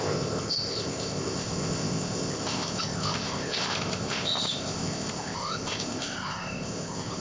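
Outdoor woodland ambience: scattered short bird chirps and a thin wavering high whistle, over a steady high-pitched insect drone, with a few faint ticks and rustles.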